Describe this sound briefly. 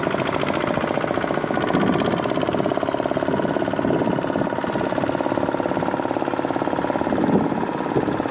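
Kubota ZT155 single-cylinder diesel engine of a walking tractor running steadily under tilling load, with a rapid, even firing beat.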